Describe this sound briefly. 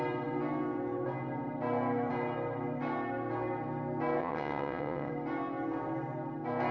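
Church bells of the Lourdes basilica ringing for mass. Several bells strike over and over in a continuous peal, their tones overlapping and humming on between strokes.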